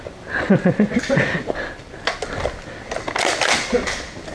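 Scattered sharp clicks and two louder cracks in quick succession about three seconds in, typical of airsoft guns firing, with a faint shout about half a second in.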